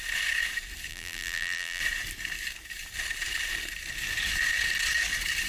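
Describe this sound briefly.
Skis sliding and scraping over firm groomed snow, a hiss that swells and fades with each turn, over a low wind rumble on the microphone.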